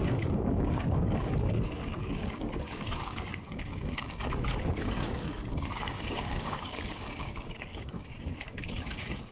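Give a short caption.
Mountain bike clattering down a loose, rocky singletrack: tyres crunching and knocking over stones and the bike rattling with each hit, with wind buffeting the microphone.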